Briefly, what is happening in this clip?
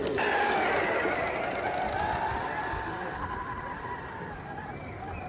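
Traxxas X-Maxx electric RC monster truck's motor and drivetrain whining, the pitch rising and falling as it speeds up and slows down.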